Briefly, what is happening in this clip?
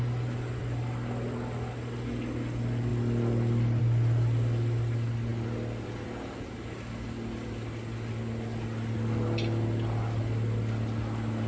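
Engine drone of an aircraft passing overhead.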